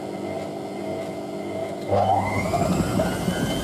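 Hotpoint 9530W front-loading washing machine running with a load of towels: the motor hums steadily as the drum turns, then about two seconds in it kicks up into a spin with a sudden louder rumble and a rising motor whine. The machine's shock absorbers are worn, and the running sounds angry.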